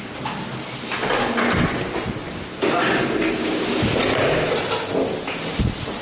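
Old HVILAN elevator's manual door being slid and handled: scraping and rattling from about a second in, a sudden louder clatter near three seconds, and thumps around four seconds and again just before the end.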